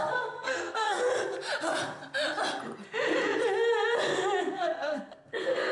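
A woman crying and speaking through sobs, her voice quavering and breaking, with a short pause near the end.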